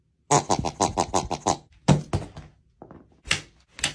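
Green rubber squeeze toy being squeezed: a run of quick pulsing squeals that fall in pitch for about a second, then one shorter squeal. A single sharp tap follows near the end.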